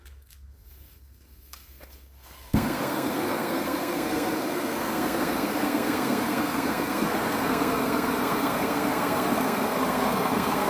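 Shrinkfast propane shrink-wrap heat gun lighting with a sudden start about two and a half seconds in, then burning with a steady rush as it is played over the single-ply shrink wrap on the side of a pallet.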